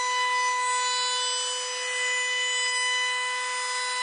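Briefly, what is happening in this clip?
CNC router spindle whining steadily at a high pitch while its router bit cuts along the edge of a solid-wood box lid.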